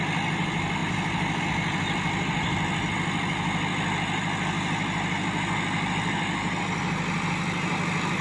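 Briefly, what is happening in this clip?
Massey Ferguson 385 tractor's diesel engine running at raised revs to drive the hydraulic lift, tipping the loaded trailer.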